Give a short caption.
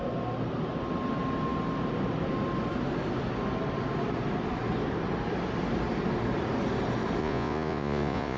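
Tōkaidō Shinkansen N700S train running past on the tracks: a steady, loud rush of wheels and running gear.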